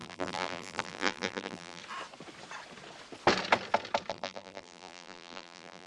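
A rapid clatter of knocks and clicks in two bursts, the second starting about three and a half seconds in, with scattered knocks after.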